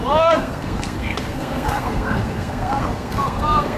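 Shouted calls across a baseball field: one loud drawn-out shout right at the start, then a few shorter, fainter calls over the last two seconds, above steady outdoor background noise.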